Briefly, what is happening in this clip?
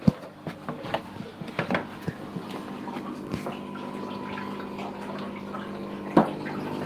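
Aquarium water trickling and splashing over a steady hum from the tank's running pumps.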